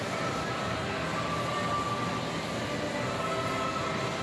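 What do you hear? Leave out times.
Steady background hum of a large, mostly empty shopping-mall atrium, with a few faint wavering tones drifting in and out.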